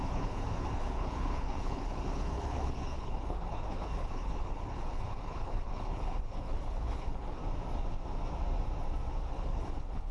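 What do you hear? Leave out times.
Mercedes-Benz city bus under way, heard from the driver's cab: a steady, low diesel engine rumble mixed with road and rain noise.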